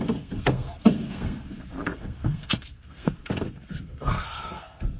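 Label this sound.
boat knocks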